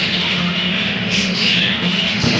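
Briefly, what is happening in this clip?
Many budgerigars chattering and chirping at once, a dense, unbroken warble of short calls, over a steady low hum.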